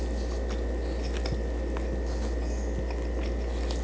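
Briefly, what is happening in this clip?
A person chewing and biting close to the microphone, eating fried fish and rice by hand.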